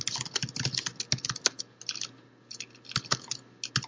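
Typing on a computer keyboard: a quick run of keystrokes over the first couple of seconds, a short pause, then a few more keystrokes near the end.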